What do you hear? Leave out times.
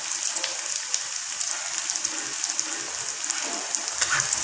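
Food frying in hot oil in a pan, sizzling steadily while a utensil stirs and scrapes in irregular clicks and knocks.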